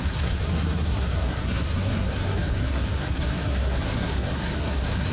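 Tour bus driving along, heard from inside the cabin: a steady low engine-and-road rumble.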